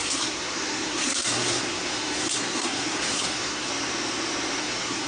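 Arc of a small 110-volt stick welder crackling and hissing steadily on a thin car exhaust pipe, with a few sharp pops, over a steady low hum.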